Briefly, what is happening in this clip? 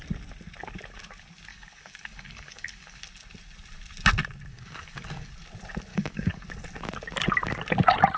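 Underwater sound picked up by a camera on a speargun during a dive: water gurgling and sloshing around the housing over a low rumble, with scattered clicks and knocks.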